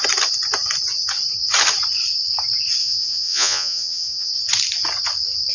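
Steady high-pitched drone of insects, with a few short rustles and knocks, the loudest about one and a half seconds in.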